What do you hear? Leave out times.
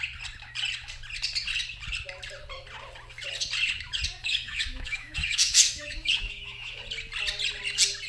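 A cockatiel playing with a small brass bell held in its beak: quiet, busy jingling and tapping of the bell, mixed with the bird's own chirps.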